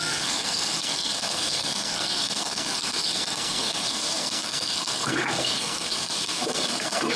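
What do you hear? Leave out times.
Hot water running steadily from a water dispenser's tap into a paper instant-noodle cup, with a few short rustles and knocks from the cup and its foil lid being handled.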